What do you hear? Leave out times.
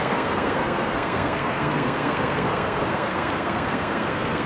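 Fast, shallow river rushing steadily over rocks and stones.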